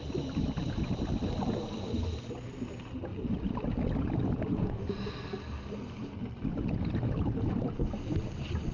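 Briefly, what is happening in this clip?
Scuba diver breathing through a regulator underwater: a short hissing inhale.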